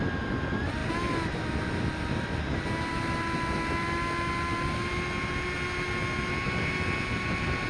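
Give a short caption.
Onboard sound of an RC Zephyr V-70 flying wing's electric motor and rear pusher propeller running at high power.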